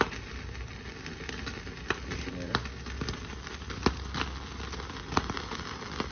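Slices of pork belly sizzling on a wire grill rack over an open flame, the fat crackling with sharp pops about once a second over a steady low rumble.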